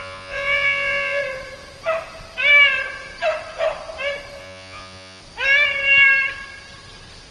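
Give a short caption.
Beagles baying as they run a rabbit's track.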